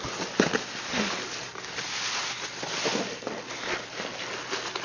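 A cardboard shipping box being opened by hand: rustling and scraping of cardboard and packing, with scattered small taps and clicks. The rustling is densest about two to three seconds in.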